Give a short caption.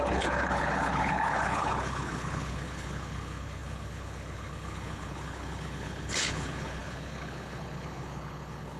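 Skid steer loader engine running loud and steady.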